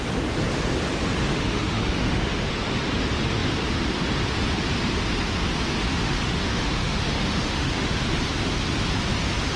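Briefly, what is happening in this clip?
Steinsdalsfossen waterfall pouring close by: a loud, steady rush of falling water with a deep rumble underneath.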